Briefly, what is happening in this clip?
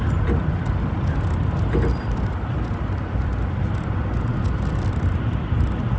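City bus under way, its engine and road noise heard from on board as a steady rumble.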